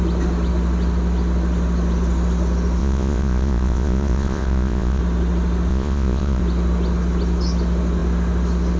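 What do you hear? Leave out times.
Steady low background hum at an even level.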